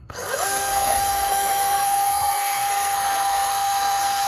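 Electric chainsaw spinning up about half a second in, then running at one steady, high whine as it undercuts a tree branch.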